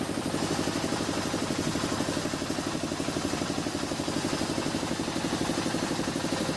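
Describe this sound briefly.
Sawmill engine running steadily, driving the band saw while a mahogany log is fed to the blade.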